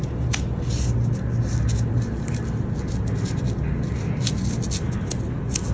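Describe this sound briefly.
Hands handling an Apple Watch Ultra on its woven Alpine Loop band with a titanium hook: fabric rustling and a few sharp clicks as the band is fastened around the wrist.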